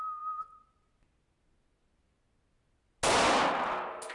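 A single shot from a prototype VZ-15 pistol in 9x19 about three seconds in, very loud and sudden, with a ringing tail and a few light clicks after it. Before it comes a short whistled note held on one pitch for about a second.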